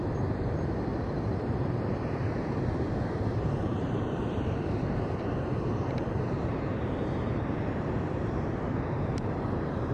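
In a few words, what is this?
spillway water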